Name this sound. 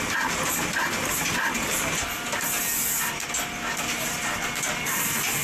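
diesel engine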